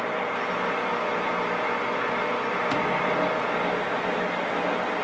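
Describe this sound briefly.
Metal lathe starting abruptly and running steadily during a single-point threading job, its motor and gear train giving an even whine made of several steady tones.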